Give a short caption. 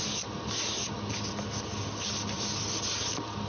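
Paper being rubbed flat onto chipboard by hand and a small flat tool: a run of uneven swishing, scraping strokes as the paper is burnished down.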